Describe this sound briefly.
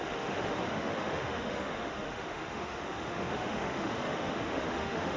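Mediterranean surf breaking and washing up a beach on a windy day.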